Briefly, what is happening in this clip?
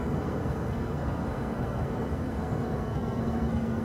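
Steady road noise inside a vehicle's cabin at highway speed.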